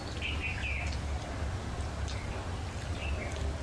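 Eating by hand from steel plates: fingers squishing and mixing rice with fish curry, with a few light clicks against the metal and mouth sounds, over a steady low hum. Short squeaky chirps, like small birds, come about half a second in and again past three seconds.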